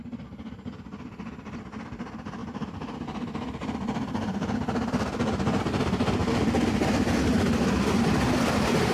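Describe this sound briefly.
LMS Black Five steam locomotive and its train of coaches passing at speed.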